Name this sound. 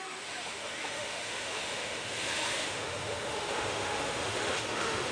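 train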